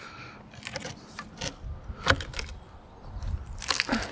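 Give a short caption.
Thin-handled steel cant hook being set into a log and levered: the swinging hook clinks and knocks against the bark in irregular sharp clicks.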